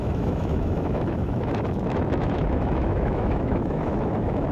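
Wind buffeting the microphone: a steady, loud rumble that cuts off abruptly to silence near the end.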